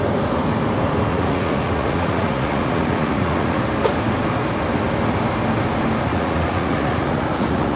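Steady rumbling background noise of an indoor shooting range's machinery and moving air, with one light click about halfway through.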